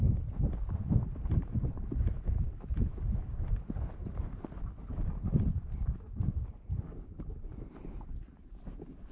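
Hoofbeats of a ridden horse walking on sandy dirt, a run of soft, irregular thuds.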